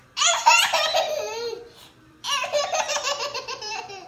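High-pitched laughter in two bursts, each a quick run of pulses sliding down in pitch. The second burst starts about two and a half seconds in.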